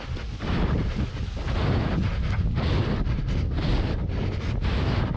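Loud wind buffeting the microphone of a camera carried at a run, a low rumble that rises and falls in gusts.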